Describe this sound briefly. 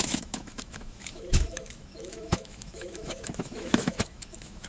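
Irregular light clicks and taps, about a dozen scattered across the stretch, over a faint steady high-pitched whine and low hum.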